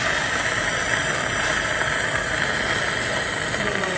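Steady mechanical running noise of operating-room equipment, an even hum and hiss with no distinct events.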